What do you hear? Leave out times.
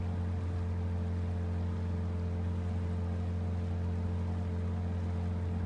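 Small outboard motor running at a steady speed, driving an inflatable boat across calm water.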